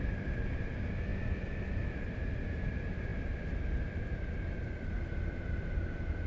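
Honda Hornet 900 motorcycle, an inline four, riding along at speed with its newly fitted silencers, under heavy wind rush on the microphone. A steady high whine sinks slowly in pitch.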